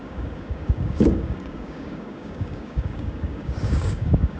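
The snug cardboard lid of a MacBook Air retail box being worked up and slid off its base, with low rubbing and handling noise and a sharp knock about a second in. A short airy hiss near the end as the lid comes free.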